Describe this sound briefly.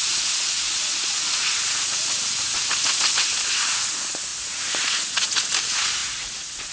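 Water poured onto a hot griddle over a wood fire, flashing into steam with a loud, steady hiss that slowly fades. Scattered crackles come through in the later half.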